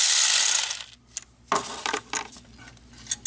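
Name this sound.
electric ratchet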